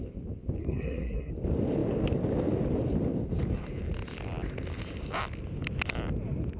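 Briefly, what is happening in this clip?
Wind noise on a body-worn camera's microphone during a downhill telemark ski run, mixed with skis scraping over packed snow.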